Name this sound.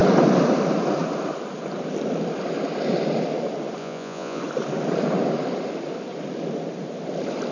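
waves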